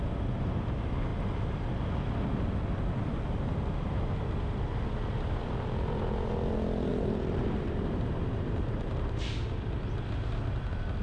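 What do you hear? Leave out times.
Steady rush of wind and road noise on the microphone of a moving bike.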